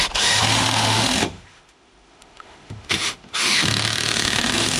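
Cordless drill driving a long screw into a wooden roof rafter: two runs of about a second and a half each, with a couple of short trigger blips between them and the motor winding up at the start of each run.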